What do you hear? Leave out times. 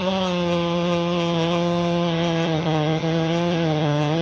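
Stroked, ported Husqvarna 395XP two-stroke chainsaw running at full throttle in a cut through a large ash log, with a 42-inch bar and square-ground skip chain. The engine note holds steady.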